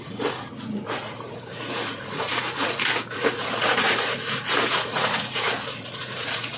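Bubble wrap and plastic packaging crinkling and rustling as it is pulled off a parcel, with irregular sharp crackles.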